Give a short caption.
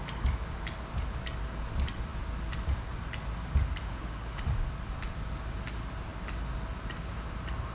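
Steady hum and low rumble of an inflatable slide's electric blower.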